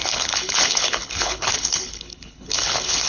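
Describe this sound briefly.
Plastic bubble wrap being crinkled and pulled off a small wrapped item by hand.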